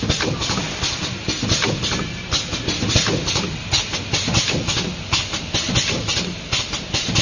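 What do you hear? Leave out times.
Four-side-seal alcohol wipe packaging machine running: a fast, steady, repetitive mechanical clatter with a pulsing hiss.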